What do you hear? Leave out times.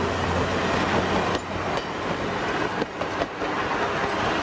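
Sacramento Northern electric interurban train, motor car 1005 leading, approaching and passing close by: steady motor hum and wheels rolling and clicking over rail joints.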